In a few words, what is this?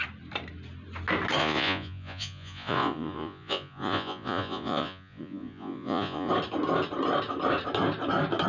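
scissors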